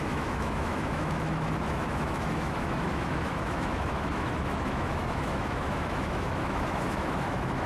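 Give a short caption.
A motor vehicle's engine running with a low hum over steady rain noise.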